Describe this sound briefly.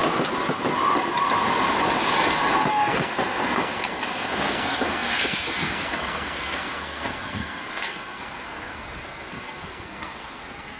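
R68 subway train running in on the express track, its wheels clicking over the rail joints, with a high whine sliding down in pitch as it slows.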